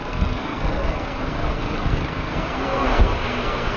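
Street noise on a flooded road: motorcycle engines running through the water, with people's voices in the background.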